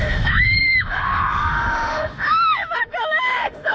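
Two riders on a slingshot ride screaming: a run of long, high-pitched screams, one rising and then held. Wind rumbles on the microphone underneath.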